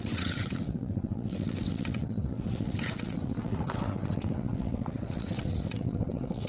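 Spinning reel being cranked to retrieve braided line, its gears whirring with a fast, fine, even ticking.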